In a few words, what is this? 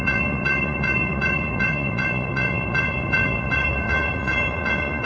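crossing bell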